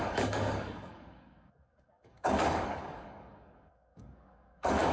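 Four gunshots at an indoor range, two in quick succession at the start, another about two seconds later and one more near the end. Each report is sharp and rings on with a long echo off the range's hard walls.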